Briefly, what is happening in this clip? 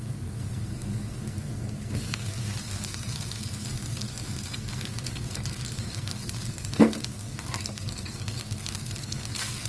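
Cold cooked rice sizzling in hot oil in a nonstick wok.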